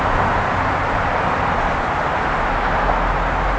Husův kámen, Jižní spojka, Praha, Czechia - Friday Afternoon traffic on the Prague Ring Bypass
From the high vantage point of Husův Kamen (near Slatiny), I record the oceanic roar of the late Friday afternoon traffic on the main urban ring bypass (městský okruh) of Prague.